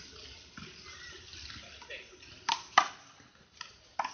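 Small rubber handball smacking hard surfaces: two sharp slaps close together about three seconds in and another near the end.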